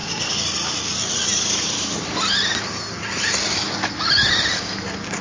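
Radio-controlled rock crawler's small electric motor and geartrain whining as it crawls over rocks. The pitch climbs in two short run-ups, about two and a half and four seconds in, as the throttle is pushed.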